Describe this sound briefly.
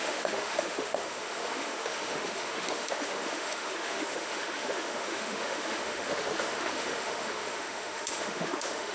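A wooden pestle pounding chilies in a clay mortar.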